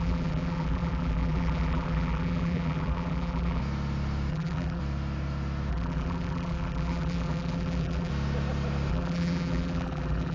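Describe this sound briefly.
A small river ferry's diesel engine running steadily under way.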